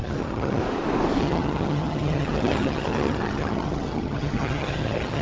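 Sea surf washing against a rocky shore, with wind rumbling on the microphone: a steady, even rush with no distinct strokes.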